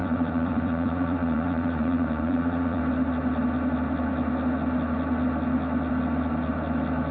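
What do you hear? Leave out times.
CNC machining centre running steadily, its spindle turning a long anti-vibration boring bar at 616 rpm in a grey cast iron (GS200) casting under flood coolant. It makes an even machine hum with one strong low note and no breaks.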